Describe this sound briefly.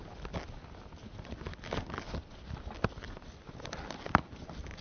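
Hands working a knot loose in a braided rope, with irregular taps, rubs and rustles of rope and sailcloth.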